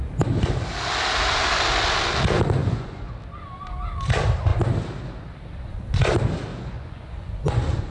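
Aerial firework shells launching and bursting: a string of sharp bangs, roughly one a second, with a rushing hiss that lasts nearly two seconds starting about half a second in.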